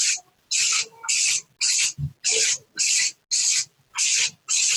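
Marker pen drawing small circles on flip-chart paper, one short scratchy stroke about twice a second, faint.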